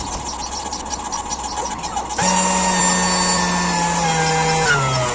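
Motor whine of a homemade Arduino GRBL CNC mill. It starts suddenly about two and a half seconds in and holds a steady pitch. Its pitch then steps down twice and glides lower as the motor slows, and it stops just before the end.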